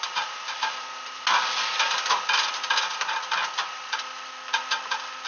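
Irregular light clicks and knocks, with one sharp knock about a second in, over a faint steady high whine.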